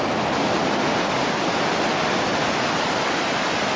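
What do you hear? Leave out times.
Small sea waves breaking and washing up a sandy beach.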